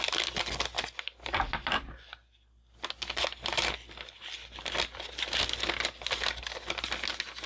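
Thin clear plastic bag crinkling and rustling as it is handled and cut open with a hobby knife, with a short pause about two seconds in.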